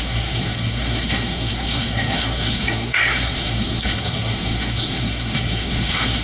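Naan dough frying in oil in a cast-iron skillet: a faint, steady sizzle with scattered small crackles over a low hum. About a third of the way in there is a single brief sharp sound, the loudest moment.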